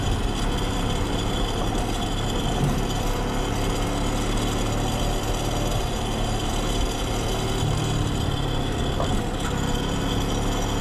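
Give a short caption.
Kawasaki Versys-X 250's parallel-twin engine running steadily on the move, its note shifting slightly now and then.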